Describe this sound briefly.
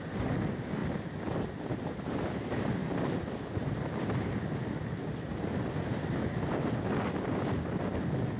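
Wind buffeting the microphone over the running engine of a Suzuki step-through scooter at cruising speed.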